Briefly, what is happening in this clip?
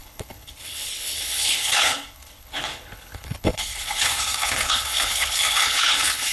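Plastering trowel scraping and smoothing partly set plaster on a door reveal, in short irregular strokes with metallic scrapes and clinks.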